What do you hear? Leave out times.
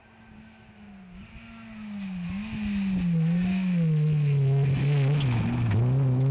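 Rally car engines at full throttle: the engine note climbs and drops with each gear change as one car passes close.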